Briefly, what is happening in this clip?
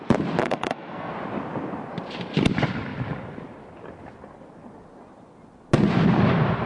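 Fireworks display.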